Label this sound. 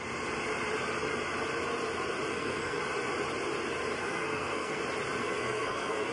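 hair dryer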